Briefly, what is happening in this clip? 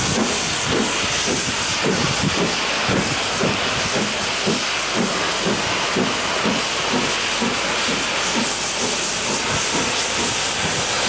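LMS Princess Coronation Class Pacific 46233 Duchess of Sutherland, a four-cylinder steam locomotive, working a train past: a loud, steady steam hiss over a rapid beat of exhaust.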